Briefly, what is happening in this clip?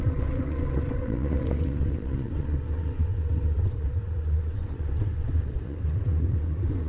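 Steady wind rumble buffeting the microphone of a camera riding on a mountain-bike tandem rolling along pavement, with a faint steady hum that wavers slightly over it.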